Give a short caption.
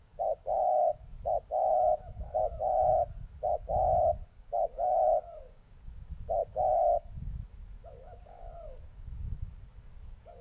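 Spotted doves cooing.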